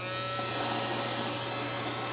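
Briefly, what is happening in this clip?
iRobot Roomba robot vacuum starting a cleaning run: a short beep.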